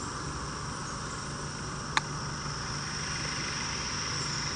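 Steady high-pitched insect chorus in summer foliage, over a low steady hum, with one faint click about two seconds in.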